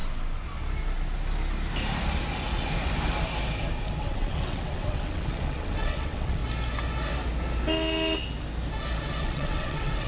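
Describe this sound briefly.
Steady engine and road rumble heard from inside a car in heavy traffic, with vehicle horns honking.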